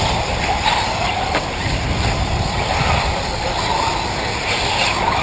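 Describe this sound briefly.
Radio-controlled off-road model cars running on a dirt track, their motors whining and wavering up and down in pitch as they accelerate and slow through the turns, over a steady low rumble.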